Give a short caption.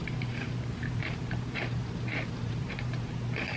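Close-up mouth sounds of a person chewing a mouthful of ice cream sundae with cookie pieces.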